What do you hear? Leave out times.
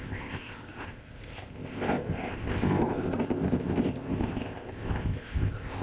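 Mountain bike descending a dirt forest trail: tyres on loose dirt and the bike rattling and knocking over bumps, with wind buffeting the camera's microphone.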